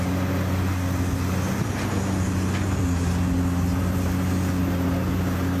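Caterpillar excavator's diesel engine running steadily with a deep, even hum while it loads soil into a dump truck.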